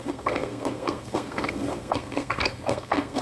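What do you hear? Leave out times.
Close-miked eating sounds: crunchy bites and chewing of sauced Korean fried chicken, a dense, irregular crackle of crunches.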